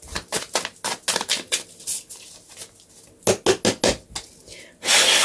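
Tarot cards and their recharging stand being handled on a table. There is a run of light taps and clicks, then four sharper knocks about three and a half seconds in, then a brief papery rush of cards near the end.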